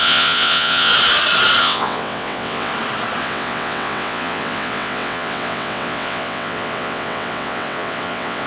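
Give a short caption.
Miyano TSV-35 CNC drill and tap center running under power: a steady machine hum throughout.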